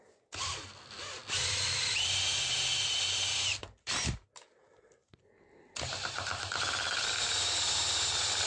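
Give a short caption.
Cordless drill running in three long bursts, its bit boring into the cell compartments of a cut-open lead-acid car battery, the whine shifting as the speed changes. Short knocks and rattles come between the bursts.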